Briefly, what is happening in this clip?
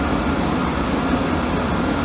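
Steady low mechanical hum with a few short, sharp clicks scattered through it.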